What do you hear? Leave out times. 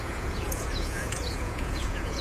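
Harbour ambience.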